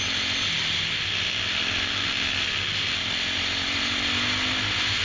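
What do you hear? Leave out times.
2008 Yamaha YZ450F's single-cylinder four-stroke engine heard from onboard.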